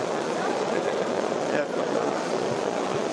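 Steady background chatter of many people talking at once, with no single distinct event standing out.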